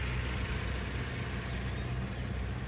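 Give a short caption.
A steady, low mechanical hum of a running engine or machinery at a distance, holding an even pitch throughout, over open-air background noise.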